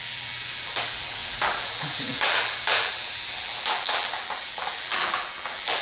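Hexbug BattleBots toy robots fighting in a plastic arena: a faint steady whir of their small electric motors, broken by about ten sharp plastic clacks as they hit each other, several in quick pairs.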